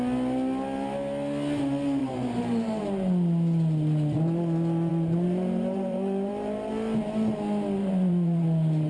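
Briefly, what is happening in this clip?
Honda Civic competition car's engine heard from inside the stripped cabin, revving up and dropping back over and over as the car accelerates and slows.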